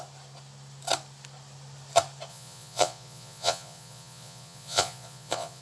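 Kitchen knife chopping through green beans onto the cutting surface: seven sharp chops at an uneven pace, roughly one a second.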